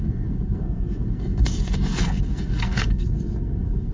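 Steady low rumble of room noise, with a few brief scuffs or rustles about two seconds in and again near three seconds.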